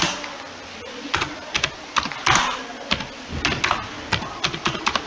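Typing on a computer keyboard: irregular keystroke clicks, pausing for about a second near the start, with one sharper stroke near the middle.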